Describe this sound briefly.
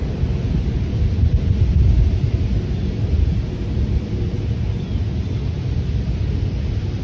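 Wind buffeting the microphone with a steady low rumble.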